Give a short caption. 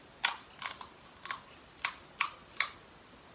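A crisp, hollow pani puri shell crackling under the fingers as it is pressed and poked open.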